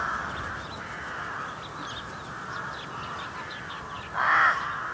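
A crow gives a single short caw about four seconds in, over a faint steady background of outdoor ambience.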